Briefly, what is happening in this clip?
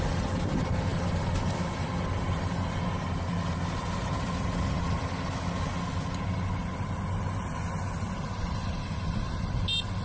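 Kubota rice combine harvester's diesel engine running steadily as it cuts and threshes rice, a low even drone that eases a little as the machine draws away.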